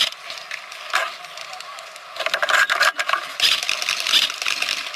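A man whispering close to the microphone in short phrases, with pauses between them.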